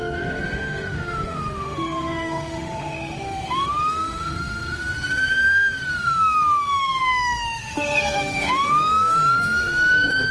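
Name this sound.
siren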